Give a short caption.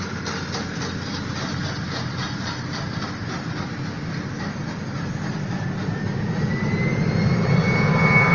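Jet airliner's engines at a distance: a low hum.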